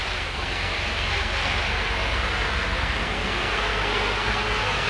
Scarborough, UK - motorcycle road racing 2012 ...
125-400cc practice two stroke/four stroke machines ... Ian Watson Spring Cup ... Olivers Mount ... Scarborough ... binaural dummy head recording ... grey breezy day ...